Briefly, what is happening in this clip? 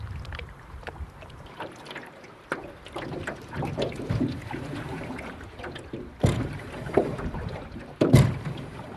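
Paddling a small metal rowboat: water splashing with the strokes, and a few sharp knocks.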